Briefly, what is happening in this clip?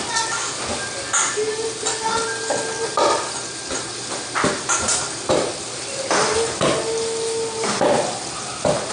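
Wooden pestle pounding boiled bananas into a mash in a stainless steel pot.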